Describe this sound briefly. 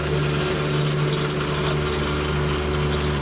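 Engine of a small salt-spreading utility truck running at low speed, its hum growing louder in stretches as the truck works up the street and draws near.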